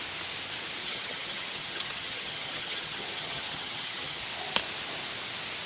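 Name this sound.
footsteps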